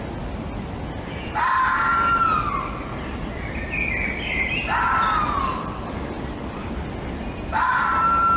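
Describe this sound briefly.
Red fox screams.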